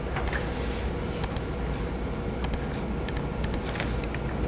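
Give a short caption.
Irregular clicks of typing on a laptop keyboard, over a steady low room hum.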